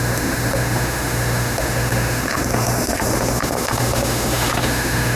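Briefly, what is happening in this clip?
Kato N scale E8A model diesel locomotives running on track.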